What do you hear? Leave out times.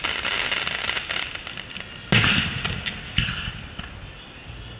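Aerial firework shells bursting: three sharp bangs.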